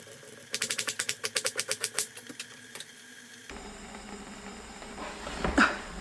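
Chef's knife rapidly mincing onion on a wooden cutting board: a fast, even run of blade strikes, about eight a second, lasting a couple of seconds. Near the end come a few softer knocks and scrapes as the blade gathers the minced onion across the board.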